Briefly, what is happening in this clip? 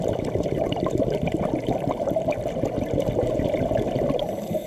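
Muffled, crackling rush of water heard underwater by a camera in its waterproof housing.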